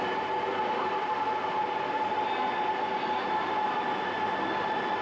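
Shinkansen bullet train pulling into the station platform: a steady rushing noise with a high, steady whine held through it.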